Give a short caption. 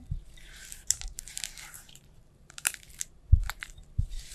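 Rubber spatula working softened butter against a glass bowl: soft squishing and scraping strokes, with a few dull knocks.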